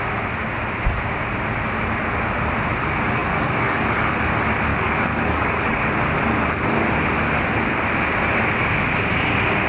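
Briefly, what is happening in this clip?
Helicopter on an offshore rig's helideck: a steady rush of rotor and turbine noise with a thin high whine above it, as the helicopter lifts off and flies away.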